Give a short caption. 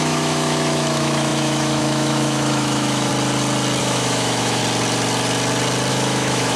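Mega mud truck's engine running at high revs, its pitch sagging and climbing again a few times, while its huge tires spin and throw mud with the truck bogged down in a deep mud pit.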